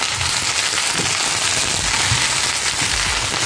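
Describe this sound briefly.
Cut okra and onions sizzling steadily in hot oil in a frying pan while being stirred with a wooden spatula.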